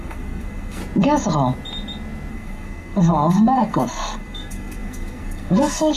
Taking a train ticket to the automatic machine, after coming back from the platform to Chartres.
Maintenon, France, July 2016